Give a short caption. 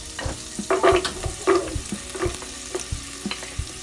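Minced garlic sizzling in melted butter in a pot, with a wooden spoon knocking and scraping against the pot as it is stirred.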